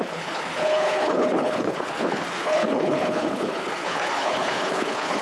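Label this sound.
crossing bell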